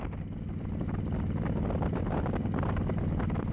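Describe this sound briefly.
Cruiser motorcycle's engine running steadily at cruising speed, heard from the rider's seat, with wind rush over the microphone.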